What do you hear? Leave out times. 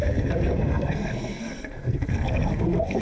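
Underwater water noise at the camera.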